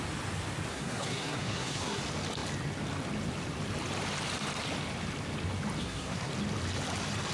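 Steady sea noise of wind over choppy water and waves, with a low rumble underneath.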